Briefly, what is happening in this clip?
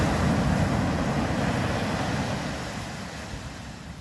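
Surf on a sandy beach.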